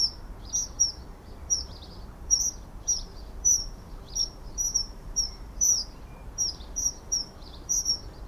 A walnut tree, Katesgrove, Reading, Reading, UK - Sparrow in the Walnut tree
This year there are many sparrows nesting in the roof and in the garden. Their insistent call has really defined the texture of this spring and summer, a constant sonic presence in the garden. They especially like to sing in a nearby walnut tree but also in the tree which is next to this in the neighbouring garden. I strapped my recorder into the tree one fine afternoon to document these special sounds. You can also hear the red kites and the crows that live in our neighbourhood. I really love these sounds as a kind of foreground for the background sounds of where we live - the vague and omnipresent traffic bass; the deep blurry presence of planes in the sky; and the soughing of the wind through all the close together suburban gardens... you can hear blackbirds too. Sorry it's a bit peaky in places... the sparrow got quite close to the recorder I think. Maybe he wants to be a rockstar of aporee.